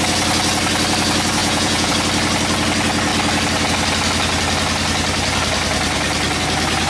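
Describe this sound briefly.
A large band sawmill running steadily, its band blade sawing through a hardwood log, with a constant machine hum and hiss.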